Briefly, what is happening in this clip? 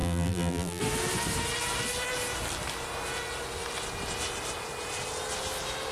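Walkera F210 racing quadcopter flying overhead.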